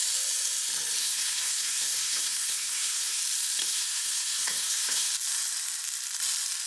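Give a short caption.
Onion and octopus stir-frying in hot oil in a pan.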